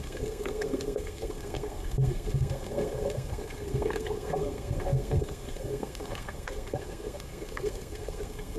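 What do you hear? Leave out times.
Underwater sound picked up by a camera in a waterproof housing: a muffled, low hum that swells and fades, with scattered irregular clicks and knocks.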